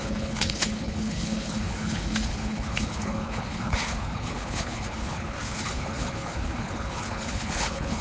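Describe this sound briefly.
Crinkling and rustling of a protective fruit bag being peeled off a guava by hand.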